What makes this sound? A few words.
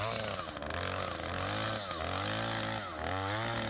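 earth auger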